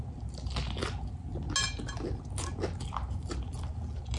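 Close-miked eating: a person bites into a loaded hot dog in its soft bun and chews, with a string of short mouth clicks and one louder, sharper click a little under two seconds in.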